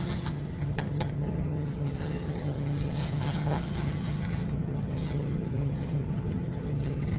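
A steady low drone like an idling vehicle engine, with a few light clicks and paper-towel rustles as the oil dipstick is wiped and handled.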